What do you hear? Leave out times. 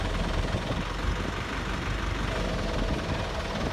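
Truck crane's diesel engine running steadily while it works the boom.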